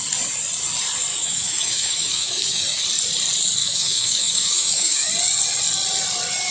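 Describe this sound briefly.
Steady sizzling hiss from a clay pot of onion-tomato masala cooking on a wood-fired stone hearth.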